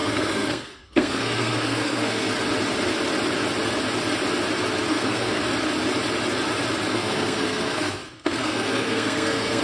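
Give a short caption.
Countertop blender running at one steady speed, blending chunks of beetroot with ginger, lime and parsley for juice.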